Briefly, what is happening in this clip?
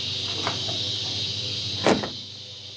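Handling of a microwave oven's power cord.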